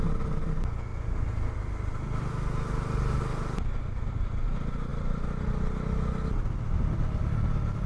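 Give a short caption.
Bajaj Dominar 400 motorcycle's single-cylinder engine running under way.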